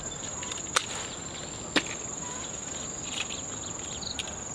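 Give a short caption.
Pruning shears snipping roselle stems: sharp clicks at irregular intervals over a steady, high-pitched insect drone.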